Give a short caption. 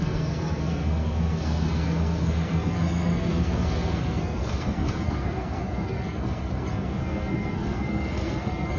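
City bus running in traffic.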